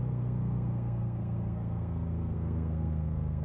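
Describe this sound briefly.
1979 Kenworth W900A's diesel engine heard from inside the cab while the truck drives on the highway, running steadily under load.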